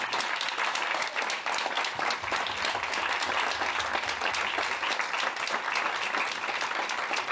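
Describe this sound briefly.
Audience applauding.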